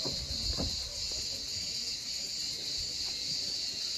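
Cicadas droning steadily in a continuous high-pitched chorus, with a couple of soft low thumps near the start.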